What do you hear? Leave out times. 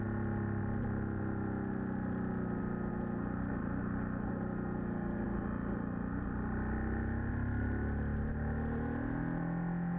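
Motorcycle engine running under way, its pitch slowly sinking.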